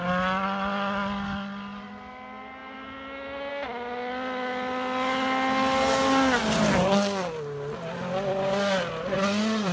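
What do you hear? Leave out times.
A 2017 Ford Fiesta WRC rally car's turbocharged four-cylinder engine revving hard at speed. The pitch climbs and drops repeatedly through gear changes.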